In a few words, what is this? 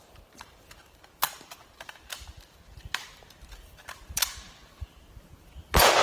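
gunshot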